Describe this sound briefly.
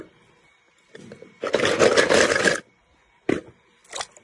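Die-cast toy cars clattering and scraping together in a plastic basket.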